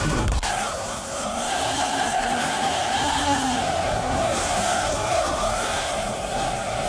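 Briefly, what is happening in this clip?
Racing quadcopter's Emax 2205 2300 kV brushless motors and propellers whining, heard from the onboard camera, the pitch rising and falling constantly with the throttle.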